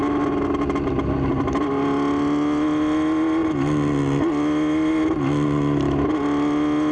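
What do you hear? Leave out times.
A 1000cc midget race car's engine heard from on board at racing speed.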